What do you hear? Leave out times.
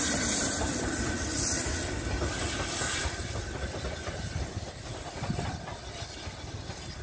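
Steam locomotive and tender running light past at close range, wheels clattering over the rail joints with a hiss of steam.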